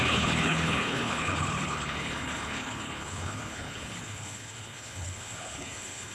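A motor vehicle's engine passing, loudest at the start and fading steadily as it moves away.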